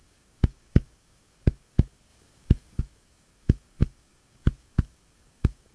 Hearbeat simulated by knocking against my sternum with my fist. First louder, then softer. Recorded indoors on a Zoom H1n.
beating, chest, heart, heartbeat